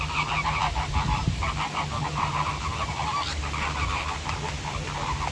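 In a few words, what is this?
flamingo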